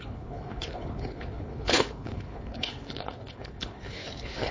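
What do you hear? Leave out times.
Close-up eating sounds: chewing, mouth clicks and lip smacks of people eating rice and mutton curry by hand.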